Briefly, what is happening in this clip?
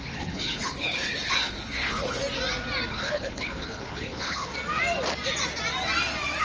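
Many children's voices calling and chattering over one another, high-pitched and overlapping.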